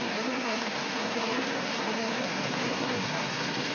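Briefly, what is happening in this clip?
Bizon Rekord Z058 combine harvester running steadily: diesel engine and threshing machinery with a low hum over a dense mechanical noise.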